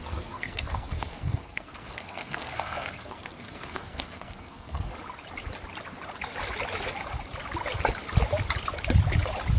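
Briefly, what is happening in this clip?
Shallow tidal river water trickling and lapping among stones and gravel.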